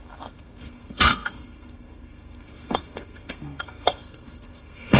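Steel engine parts clinking and knocking as the piston and connecting rod are worked against the crankshaft in a bare engine block. A sharp ringing clink comes about a second in, then a few lighter clicks, and a heavier knock near the end.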